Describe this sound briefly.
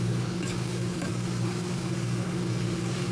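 Lamb kidneys and sliced peppers sizzling in a frying pan, with a few sharp scrapes and taps as a slotted spatula stirs them. A steady low hum runs underneath.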